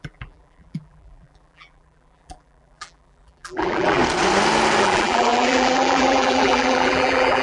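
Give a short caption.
A few light clicks and knocks.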